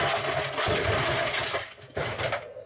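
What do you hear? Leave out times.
LG front-loading washing machine drum turning with tin and scrap metal loaded inside, filling it with a loud, continuous metallic clattering and banging.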